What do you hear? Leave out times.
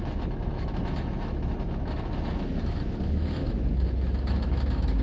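Inside a moving bus.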